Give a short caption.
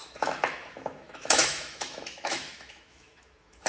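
Domino tiles clattering against each other and a wooden box as a monkey rummages through them.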